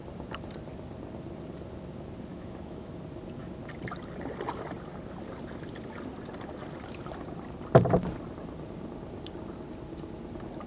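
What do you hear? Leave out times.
Longline being hauled in by hand over the side of a small outrigger boat: faint handling clicks over a steady low background.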